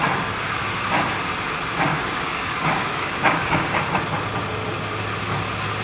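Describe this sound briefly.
Steam locomotive No. 152 starting away.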